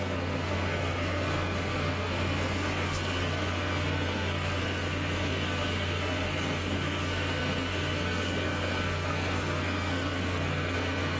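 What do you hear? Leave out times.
Steady drone of a ship's machinery heard on deck: a constant low hum with a few faint, steady higher tones above it.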